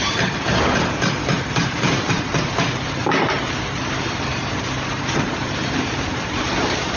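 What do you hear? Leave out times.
Continuous band sealer running with a steady low hum.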